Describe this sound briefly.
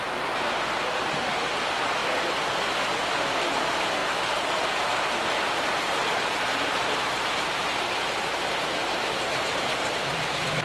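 Steady rushing noise, with no distinct tones, of an O scale model freight train rolling along the track across a layout trestle.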